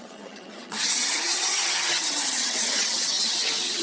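Cordless drill running about a second in, spinning the angle grinder's spindle and gear head. Its pitch rises as the drill speeds up, then falls as it slows.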